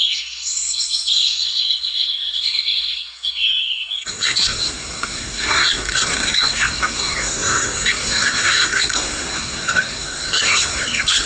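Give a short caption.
Birds chirping and calling over a steady outdoor hiss, in several short segments with abrupt cuts between them.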